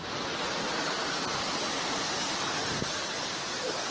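Floodwater rushing in a torrent across a street: a loud, steady rush of water that cuts in just after the start.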